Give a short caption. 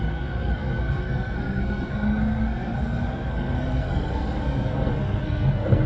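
A Tokyo Waterfront Area Rapid Transit 70-000 series electric train running, heard from inside the car: steady running rumble with a whine from the motors, its low pitch rising a little.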